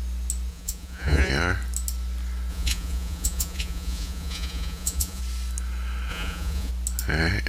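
A few scattered computer mouse clicks over a steady low electrical hum, with a brief murmur from a person about a second in.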